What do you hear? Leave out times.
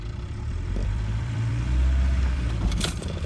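Land Rover 90 heard from inside the cab, driving slowly over a rutted mud lane.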